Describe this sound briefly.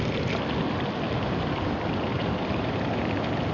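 Steady rushing water of a hill stream: an even, unbroken hiss.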